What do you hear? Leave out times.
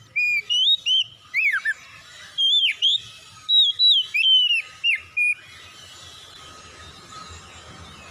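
Oriental magpie-robin (kacer) singing.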